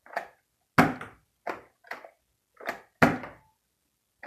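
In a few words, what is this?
dart blaster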